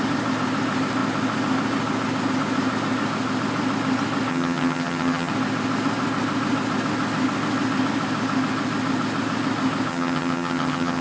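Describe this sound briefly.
Yard tractor's diesel engine running steadily at idle, with no change in pitch.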